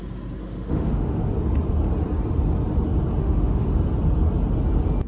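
Steady road and tyre rumble of a car driving at highway speed, heard from inside the cabin. It starts abruptly, louder, about a second in after a quieter hum, and cuts off shortly before the end.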